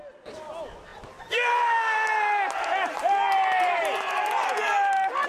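Men yelling on a football pitch: scattered shouts, then from about one and a half seconds in several loud, long drawn-out yells that overlap and sag slightly in pitch, with a few sharp knocks among them.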